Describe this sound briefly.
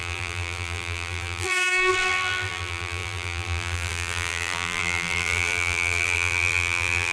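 Container flat wagons rolling slowly past under shunting, over the steady low drone of a diesel locomotive's engine.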